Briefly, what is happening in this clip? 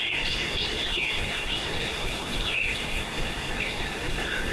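Small birds chirping in the background: many short, quick calls that overlap and come in thicker bunches now and then.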